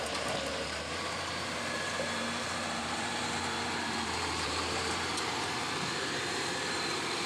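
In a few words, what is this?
bulldozer engine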